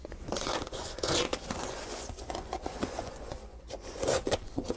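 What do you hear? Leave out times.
Heavy decorative duct tape being slit with a small knife blade and ripped off a cardboard shipping box: an irregular run of tearing and crinkling strokes.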